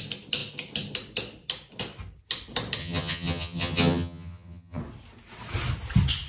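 Hand tools at work on plumbing: a quick run of sharp clicks, about four to five a second, broken by brief gaps, then a few louder knocks and low thumps in the second half.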